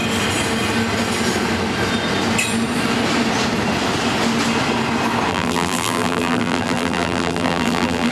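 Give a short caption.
The trailer flatcars and double-stack container cars of an intermodal freight train roll past with a loud, steady rumble of wheels on rail.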